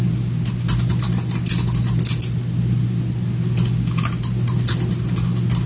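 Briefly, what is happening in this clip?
Typing on a low-profile computer keyboard: quick runs of key clicks in bursts.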